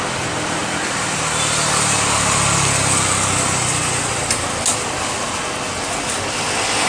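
Jet airliner engines heard from a distance as the plane lands: a steady rumble and hiss that swells about two seconds in, with one sharp click just after halfway.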